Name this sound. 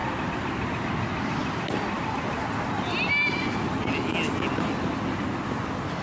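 baseball bat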